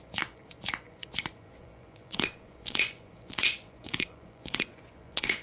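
Suction cups on a Poopeeroos toy popping again and again as they suck together and snap free, like a 'snappers' toy. Short sharp pops come about every half second, some of them in quick pairs.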